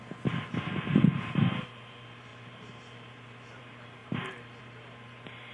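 Steady hiss and low hum of a launch-commentary radio feed between announcements. About half a second in comes a muffled burst of faint radio voice chatter, lasting about a second, and a short burst of noise follows a few seconds later.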